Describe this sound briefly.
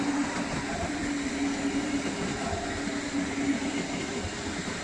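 Siemens Mireo electric multiple unit passing close by.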